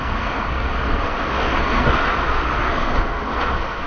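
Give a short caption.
Rushing whitewater of river rapids at high water, a steady loud wash.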